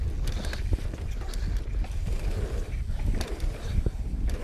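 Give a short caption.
Mountain bike descending a dirt trail at speed: low rumble of tyres and wind buffeting the camera microphone, with frequent short rattles and knocks from the bike over bumps.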